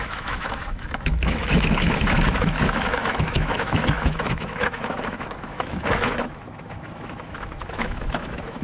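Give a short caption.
Wire crab pot being shaken and tipped to empty out blue crabs: a dense crackling clatter of crabs and mesh, with water dripping and spattering off the trap.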